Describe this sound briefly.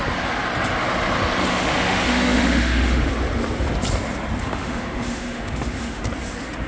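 A car passes close by on the road.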